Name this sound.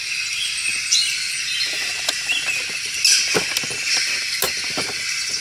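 plastic handling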